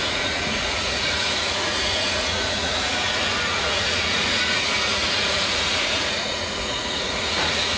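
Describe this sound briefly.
Steady hiss of an aseptic bag-in-box filling machine running, with a couple of faint clicks.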